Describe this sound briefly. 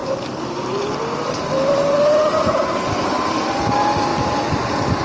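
Electric bike riding on wet pavement: the motor's whine rises and falls in pitch as it speeds up and slows, over tyre hiss and wind on the microphone.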